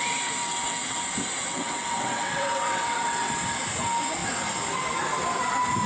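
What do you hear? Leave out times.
Steady rushing hiss of water running down the fibreglass chute of a steep raft water slide.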